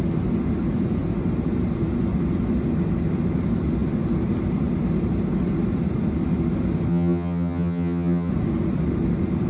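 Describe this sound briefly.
Steady low roar of a Boeing 737-200's Pratt & Whitney JT8D turbofan engines and rushing air, heard from inside the cabin beside the wing as the jet descends to land.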